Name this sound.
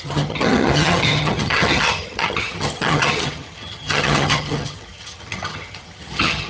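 manual work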